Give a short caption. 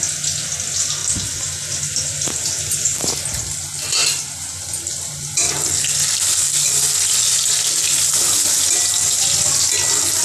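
Onions frying in hot oil in a steel kadhai, a steady sizzle.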